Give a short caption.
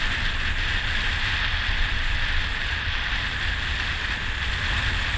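Wind buffeting the microphone of a camera on a bicycle moving at speed downhill, a constant low rumble.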